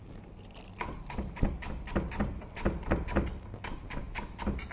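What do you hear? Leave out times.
Knife slicing lemongrass stalks on a wooden cutting board.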